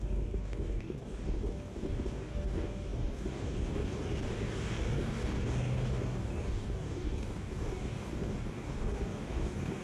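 Wind buffeting the camera's microphone as a steady low rumble, with a brief swell of hiss about halfway through.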